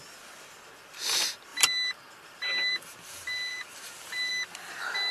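Truck reversing alarm beeping steadily, about one beep a second, five times, starting about one and a half seconds in, just after a short hiss and a click.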